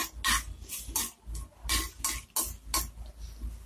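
Steel spoon stirring chana dal in shallow oil in a nonstick kadai, scraping and clinking against the pan in repeated short strokes, about two or three a second.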